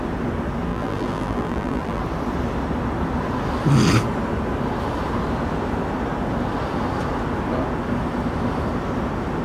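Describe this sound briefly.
Steady vehicle noise heard from inside a van's cabin: a low engine hum under an even rush of noise.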